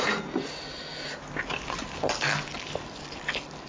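Close eating sounds: sauce-covered food picked up by hand and bitten into, with scattered small clicks and smacks of chewing.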